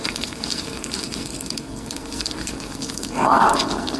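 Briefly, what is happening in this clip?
Soy-sauce-marinated stone crab being pulled apart by gloved hands: small crackles and clicks of the shell.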